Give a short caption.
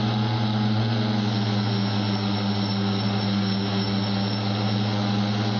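A tricopter's three electric motors and propellers running, heard loud and close from the camera mounted on the craft as it lifts off and climbs.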